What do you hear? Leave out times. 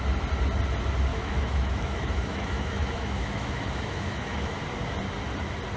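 Tohoku Shinkansen bullet trains running through a station: a steady electric whine over the rumble of the wheels on the rails.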